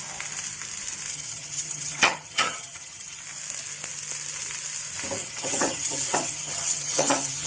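Dosa frying on a hot tawa: a steady sizzle. Two sharp clicks come a little past two seconds in, then from about five seconds in a series of short scrapes as a flat spatula works under the dosa to turn it.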